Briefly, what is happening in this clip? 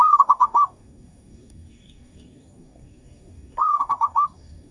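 Zebra dove (perkutut) cooing.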